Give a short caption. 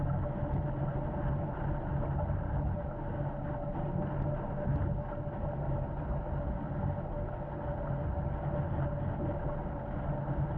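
Wind buffeting the microphone and water rushing past the hulls of a Corsair F-24 MKII trimaran sailing fast in strong wind.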